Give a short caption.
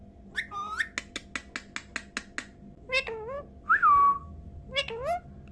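Indian ringneck parakeet making runs of sharp clicks between short whistled calls that glide up and down in pitch, ending with a longer steady whistle.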